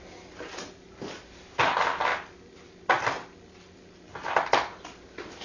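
Small furniture hardware and tools being picked up and handled on a table: about half a dozen irregular clinks and knocks spread over a few seconds.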